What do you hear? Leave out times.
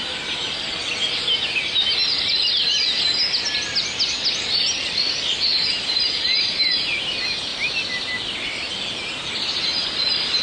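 A dense chorus of small birds chirping without pause, with a thin high trill that comes and goes.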